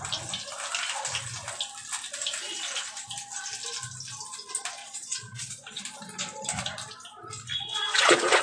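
Thick gram-flour batter being mixed by hand in a pot: soft, wet squelching and slapping that repeats roughly every half second to a second, with a louder swish near the end.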